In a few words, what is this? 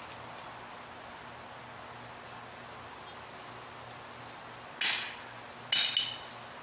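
hammer blows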